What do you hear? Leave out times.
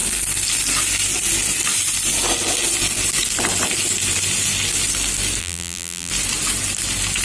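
Masala-coated fish steaks shallow-frying in hot oil in a pan, sizzling steadily with fine crackles.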